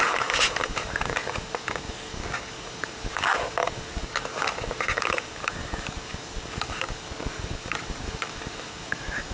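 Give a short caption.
Irregular clicks, scrapes and rustles of handling noise as the camera is moved against bedding and fur, with a faint steady hum underneath.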